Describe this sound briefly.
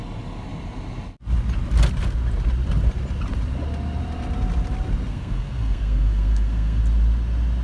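Low rumble of distant traffic.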